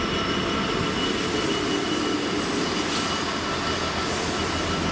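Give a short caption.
Class 66 diesel freight locomotives passing: the EMD two-stroke V12 engine drones steadily under a heavy rumble of wheels on rail.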